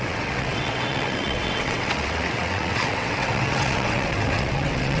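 Steady city street traffic noise with a low engine hum, and a single sharp knock about three seconds in.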